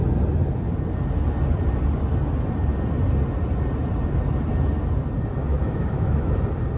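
Steady low road and engine rumble of a vehicle cruising on a highway, heard inside the cabin.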